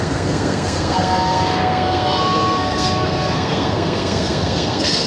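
Inside a rubber-tyred Montreal metro car pulling into a station: a loud, steady rumble of the running train, with faint whining tones from about a second in until about two and a half seconds in.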